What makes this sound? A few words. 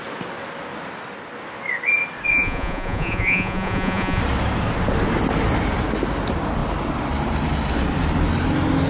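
rumble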